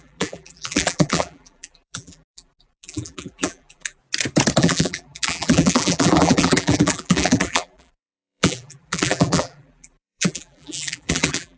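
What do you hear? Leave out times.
Computer keyboard typing heard over a video-call microphone: several rapid bursts of key clicks.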